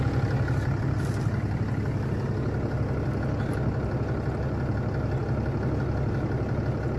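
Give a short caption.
Engine idling steadily with an even, low hum.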